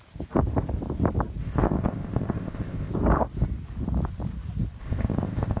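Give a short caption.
Wind buffeting the microphone.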